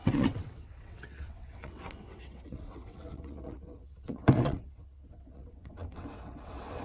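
A wooden scribing block with a pen through it rubbing and scraping along tongue-and-groove wood cladding while a cutting line is marked. There are two short knocks just after the start and a louder wooden knock about four and a half seconds in.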